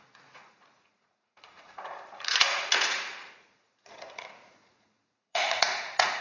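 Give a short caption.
Metal and plastic parts of an old desk fan being handled and taken apart by hand: scattered clicks, knocks and light rattles.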